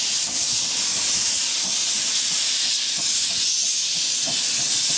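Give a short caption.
Steady loud hiss of steam blowing from a 15-inch-gauge miniature steam locomotive's open cylinder drain cocks as it moves slowly off with its train.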